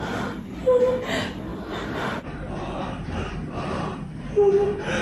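A person breathing hard in quick, shallow pants, about two breaths a second, with two brief whimpering sounds, about a second in and near the end, as if in distress.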